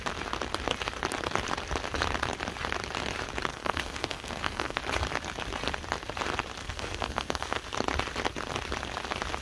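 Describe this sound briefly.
Steady rain pattering on an open umbrella, thick with tiny drop taps, heard binaurally. A few soft low thuds come now and then.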